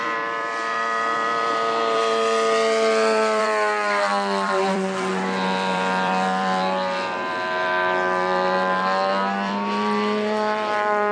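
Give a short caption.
Large RC aerobatic plane's DLE-222 petrol engine and propeller running in flight, a steady drone whose pitch rises and falls slowly.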